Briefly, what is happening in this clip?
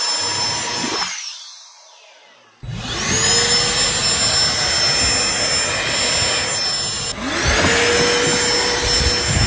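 Dyson DC16 (Root 6) cordless handheld vacuum running, a steady high motor whine over a rushing suction hiss.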